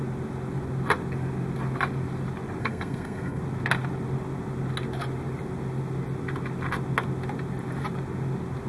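Irregular small clicks and taps as hands handle plastic model parts and thin wire leads, over a steady low hum.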